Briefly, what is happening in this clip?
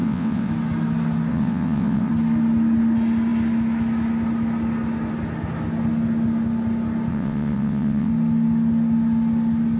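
Fiber cement board making machine running: a steady low motor hum over continuous mechanical noise, with the hum changing in pitch and strength a couple of times.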